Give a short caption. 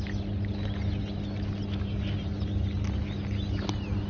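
Cats crunching dry kibble: a rapid, irregular stream of short crisp clicks, over a steady low hum.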